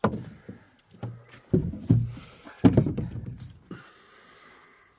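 A few hollow knocks and thumps in a small open boat, about four in the first three seconds, the loudest about three seconds in.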